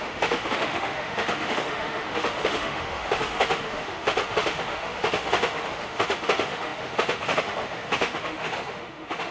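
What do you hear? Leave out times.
JR Freight EF210 electric locomotive and its long train of container wagons passing close by.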